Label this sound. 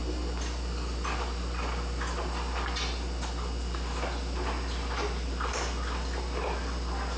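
eating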